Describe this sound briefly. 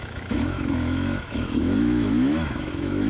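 Off-road dirt bike engine being ridden, its revs rising and falling again and again as the throttle is worked.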